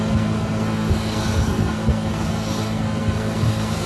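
Wood lathe motor running with a steady hum while a hand-held chisel cuts into the spinning wooden egg blank, the scraping hiss of the cut coming in short spells about a second in and again near three seconds.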